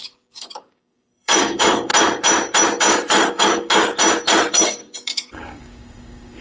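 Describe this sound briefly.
A mallet driving a flathead screwdriver against the notched spring preload collar of a Fox coilover shock, turning it to tighten the spring.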